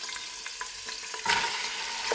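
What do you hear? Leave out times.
Hot oil with whole spices, ginger and garlic sizzling in a stainless steel pot, with small scrapes and taps of a spatula.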